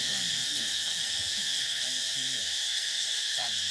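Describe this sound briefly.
A steady chorus of insects, an even, shrill drone that holds without a break.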